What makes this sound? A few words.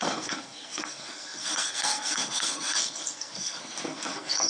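rooster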